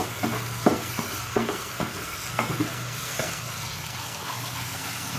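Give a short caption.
Thick mango pulp, sugar and grated coconut mixture sizzling steadily in a non-stick pan over a low gas flame, with scattered knocks and scrapes of a wooden spatula against the pan as it is stirred.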